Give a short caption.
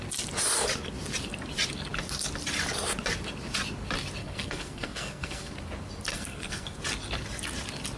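Close-up wet chewing and biting of a mouthful of instant noodles, with many small mouth clicks.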